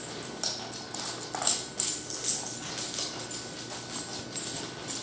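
Dogs' claws clicking and tapping on a hardwood floor as they walk and trot about: light, irregular clicks, a few a second.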